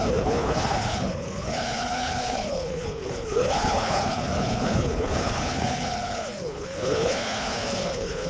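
FPV racing quadcopter's motors and propellers whining, heard from the onboard camera, the pitch rising and falling constantly with the throttle.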